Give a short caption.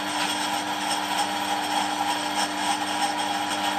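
A steady hum runs throughout. Light metallic handling noises sit over it as a lathe chuck key is turned and a steel workpiece is handled at the chuck.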